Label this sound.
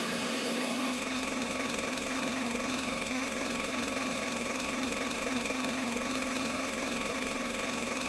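buzz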